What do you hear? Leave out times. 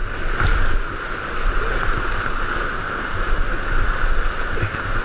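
Whitewater rapids rushing and churning around a kayak, heard from a helmet-mounted camera, with water splashing onto it and irregular low thumps throughout.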